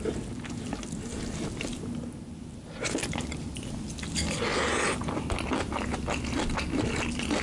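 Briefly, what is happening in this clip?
Close-miked eating sounds: a person chewing and biting food.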